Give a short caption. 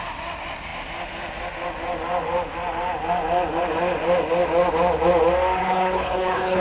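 Hand-held high-shear homogenizer (stick mixer) running with its stainless shaft in a pot of silica-and-ethanol slurry.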